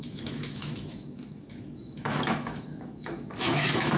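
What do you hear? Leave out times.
Handling noise of wiring a plastic modular switch board: irregular clicks, taps and scrapes as wires are pushed into the switch and socket terminals and a terminal screw is turned with a small screwdriver, over a faint steady hum.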